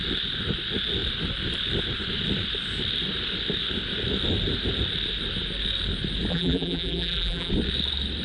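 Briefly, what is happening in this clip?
Dense night chorus of frogs calling from a waterlogged ditch, mixed with insects: a steady high-pitched buzz with irregular lower croaks beneath it.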